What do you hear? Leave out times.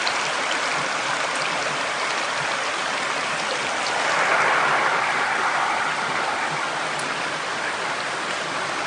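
Shallow stream rushing and splashing over rock ledges, heard close to the water.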